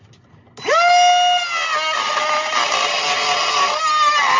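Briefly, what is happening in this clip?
Cordless trim router running in three stretches, a high motor whine that dips and recovers over and over as the bit cuts into wood, routing out a recess.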